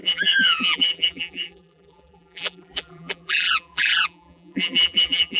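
Alexandrine parakeets calling: a run of short, quickly repeated notes, then two loud harsh squawks about midway, then another quick run of repeated notes near the end.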